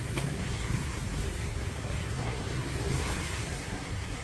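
Steady rumble of road traffic on a busy city street, with a faint click about half a second in.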